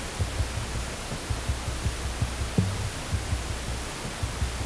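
Low, irregular thuds and rumble of movement noise picked up by a head-worn camera as the wearer climbs a stairwell, over a steady hiss.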